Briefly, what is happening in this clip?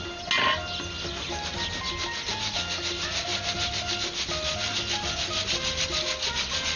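Wire-mesh strainer shaken in a quick, steady rhythm, the dry-fried pieces of beef liver rubbing and rattling against the mesh as straw ash sifts out.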